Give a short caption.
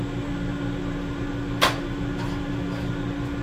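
A steady low machine hum, with light clicks of 3D-printed plastic airframe parts being handled and fitted together.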